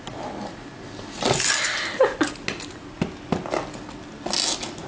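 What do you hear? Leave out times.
A bunch of metal keys on a ring jangling and scraping against a taped cardboard box, in short irregular bursts with scattered clinks, as they are jabbed at the packing tape to try to open it.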